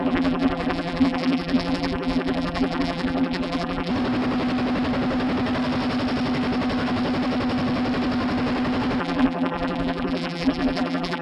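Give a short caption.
MC5 soap stamping machine running: loud, steady machine noise with a constant hum.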